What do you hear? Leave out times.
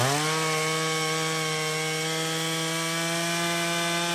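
Old Stihl two-stroke chainsaw cutting through logs.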